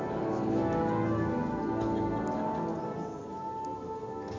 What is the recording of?
Soundscapes > Indoors
BBBC Orchestra Tune up Usher Hall
Scottish BBC Orchestra tuning up for Rufus Wainwright concert in the Usher Hall, Edinburgh. 20 September 2025. Recorded on an iPhone 11 from midway in the stalls. Only processing is fade in/out
ScottishBBCOrchstra, UsherHall, Orchestratuneup